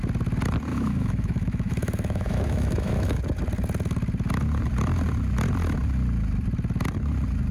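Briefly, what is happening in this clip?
BMW R 1250 GS boxer twin running through a Jekill and Hyde Nomad valved exhaust, heard close at the twin-outlet silencer, with the throttle blipped several times so the pitch rises and falls. A few sharp pops or clicks come through between the revs.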